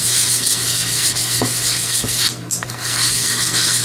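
220-grit sandpaper rubbing back and forth over an oil-wet wooden Mossberg 500 shotgun stock. The sandpaper is wet-sanding the Tru-Oil finish into a slurry that is worked into the grain to fill it. The strokes pause briefly about two and a half seconds in.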